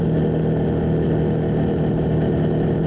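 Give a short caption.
Motorcycle engine running at a steady, nearly unchanging pitch, heard from the rider's seat.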